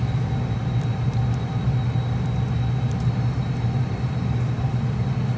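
Steady low background hum, with a few faint, short clicks as the plastic joints of a posable action figure are bent.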